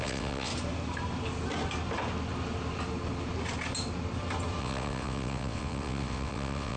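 Scattered short metallic clicks and clinks from hands and tools working on the timing-belt pulleys of a Toyota 3.0 V6 engine, over a steady low hum.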